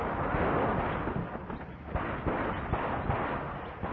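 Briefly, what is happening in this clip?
Repeated gunshots over galloping horses' hooves on an old film soundtrack.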